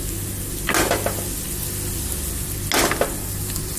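Hot oil and ghee sizzling in a small pan with garlic, green chillies and freshly added red chilli powder for a tadka, with two sharp knocks, about a second in and about three seconds in.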